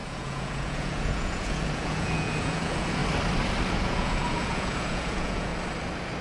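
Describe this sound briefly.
Busy urban traffic and crowd ambience fading in from silence.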